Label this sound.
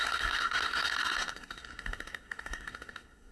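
airsoft gun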